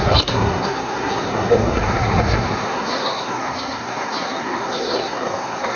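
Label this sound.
bird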